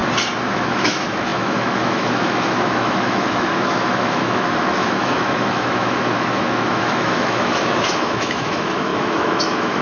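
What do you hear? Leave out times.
Steady commercial-kitchen background noise: an even rush with a faint hum.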